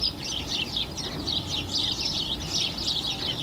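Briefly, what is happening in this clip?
A flock of small songbirds chirping continuously, many quick, high chirps overlapping, heard faintly through a window.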